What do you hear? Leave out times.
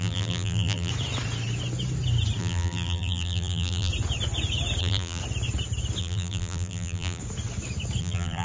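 A large brood of gamefowl chicks peeping constantly, a dense chorus of high chirps.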